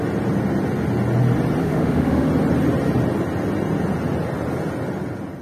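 A loud, steady rushing noise that cuts off abruptly at the end.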